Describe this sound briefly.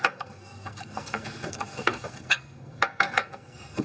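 Irregular sharp metallic clicks and clinks of a wrench and an oxygen-sensor socket on a front oxygen sensor. The sensor is being worked back and forth to get penetrating oil into its threads and loosen it from the exhaust pipe.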